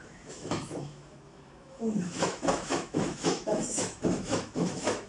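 Bare feet landing on a foam exercise mat in quick repeated jumps, about three to four thuds a second, starting about one and a half seconds in after a quieter start.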